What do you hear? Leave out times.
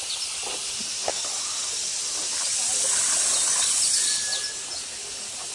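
Outdoor river ambience.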